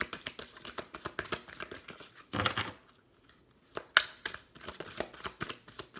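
A deck of tarot cards being shuffled by hand: a quick run of papery card flicks and slides. A louder slap of cards comes just before a brief pause about three seconds in, and then the shuffling starts again.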